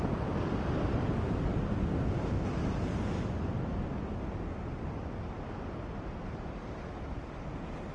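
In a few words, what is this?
surf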